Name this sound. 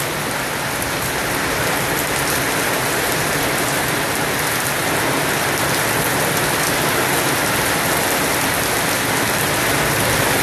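rain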